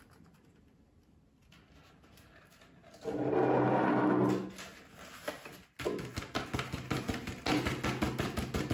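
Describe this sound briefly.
Rolled paper sheet worked inside a small glass jar.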